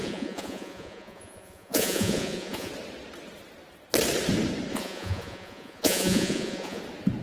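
A pitching-machine ball thrown hard against a wall: four loud bangs about two seconds apart, each ringing out in a long echo around the bare room. Softer knocks come between them.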